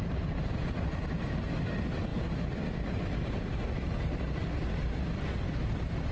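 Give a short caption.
Boxcars of a CSX manifest freight train rolling past close by: a steady rumble of steel wheels on the rails.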